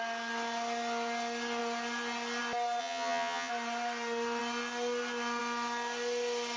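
Fein MultiMaster oscillating multi-tool running steadily at a reduced speed setting (about 2 or 3) with a 4.5-inch perforated sanding pad, sanding a flat wooden board: an even buzzing hum over the hiss of abrasive on wood. There is one sharp tick about two and a half seconds in.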